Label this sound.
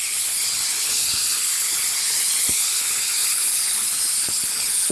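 spray can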